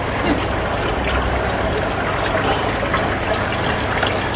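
Water trickling and splashing from decorative fountains, spilling from stacked stone bowls and clay jugs into basins, a steady continuous trickle.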